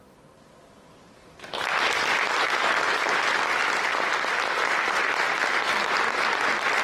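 The last of a string orchestra's final chord dies away into a short hush, then audience applause breaks out about one and a half seconds in and carries on steadily.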